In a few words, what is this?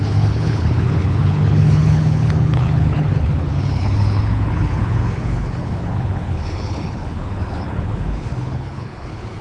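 vehicle engine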